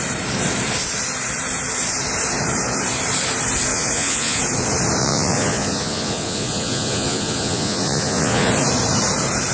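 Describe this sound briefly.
Gas brazing torch flame hissing steadily while a joint on an iron drill spindle is brazed with bronze filler rod.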